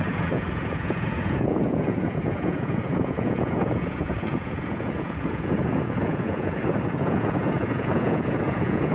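Wind buffeting the microphone on a moving motorcycle, over steady engine and road noise.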